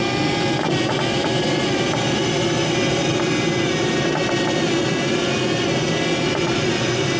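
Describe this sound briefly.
Steady rush of air past the canopy of a Schleicher ASW-15b sailplane in gliding flight.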